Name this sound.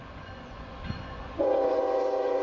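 train horn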